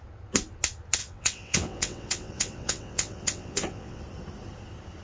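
Gas stove's electric spark igniter clicking about a dozen times, roughly three clicks a second for about three seconds, as a burner is lit.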